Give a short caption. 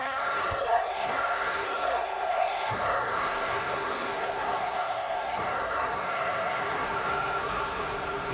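Ferrari V10 Formula 1 engine heard from the onboard camera, screaming up through the gears with quick upshifts, each marked by a sharp drop in pitch.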